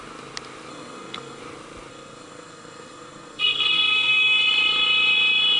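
A vehicle horn sounds one steady, high-pitched blast for about three seconds, starting about three and a half seconds in. Before it, the low steady engine and road noise of a moving vehicle.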